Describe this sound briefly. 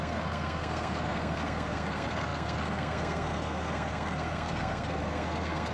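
Tractor diesel engine running steadily under load while pulling a rotavator, on a test pass to check the load and for leaks.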